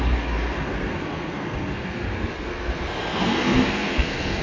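City street ambience: steady road traffic noise from a busy avenue, swelling a little about three seconds in.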